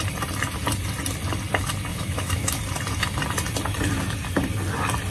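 Chile salsa bubbling as it comes to the boil: faint, irregular small pops and plops over a low steady hum.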